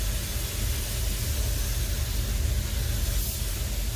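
Compressed-air paint spray gun hissing steadily while spraying, over the low rumble of the spray booth's ventilation. The hiss cuts off suddenly at the end as the trigger is released.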